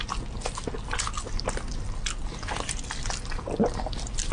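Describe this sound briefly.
Close-up eating sounds: a person biting and tearing braised meat off a leg bone and chewing it, with many irregular wet clicks and crackles.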